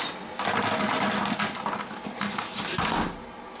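Frozen army worms poured from one plastic bucket into another plastic bucket with a strainer basket, clattering as they fall for about two and a half seconds, with a sharper knock near the end of the pour.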